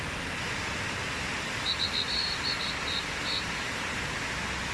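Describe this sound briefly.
The Trevi Fountain's cascades splashing and pouring into the basin in a steady rush.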